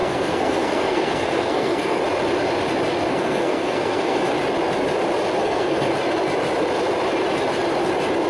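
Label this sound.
passenger train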